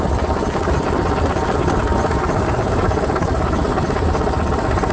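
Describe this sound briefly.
Helicopter engine and rotor noise heard from inside the cabin: a loud, steady drone with a few steady tones.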